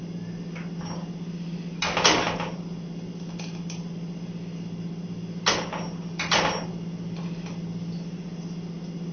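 A silicone spoon stirring thick, nearly set strawberry jam in a small stainless steel pot, with four short knocks from the pot. The loudest knock comes about a third of the way in, two come close together past the middle and one at the very end, over a steady low hum.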